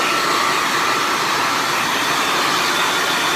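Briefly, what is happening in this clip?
Handheld corded blow dryer running steadily, blowing air into the hair.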